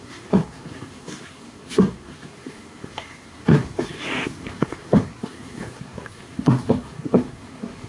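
Balls of bread dough being rounded by hand and set down on a flour-dusted cloth: a series of soft, dull thumps, roughly one every second or so, with light rubbing of hands and flour between them.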